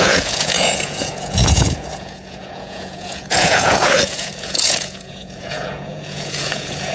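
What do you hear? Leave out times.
Dry, reused cement chunks crumbling in the hands, with gritty crackling crunches as grit and dust fall into a cement pot.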